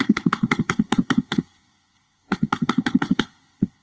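Computer mouse button clicked rapidly, about eight clicks a second, stepping an on-screen control: a run of about a dozen clicks, a pause of about a second, then another run and a few more near the end.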